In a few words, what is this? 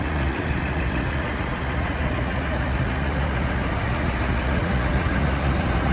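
diesel engine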